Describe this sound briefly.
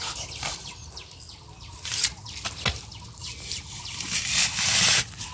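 A metal digging bar scraping and cutting into wet, grassy mud, tearing turf and loosening clods in irregular scrapes and knocks.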